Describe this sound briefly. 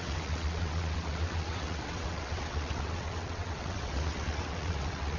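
Steady outdoor background noise: an even hiss with a low droning hum beneath it, and a few faint clicks.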